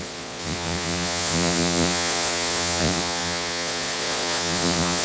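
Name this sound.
weir overflow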